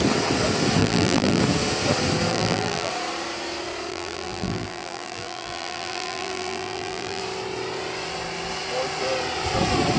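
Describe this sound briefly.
SJM430 radio-controlled helicopter in flight: a steady rotor and drivetrain whine whose tone sweeps up and down as it moves about the sky.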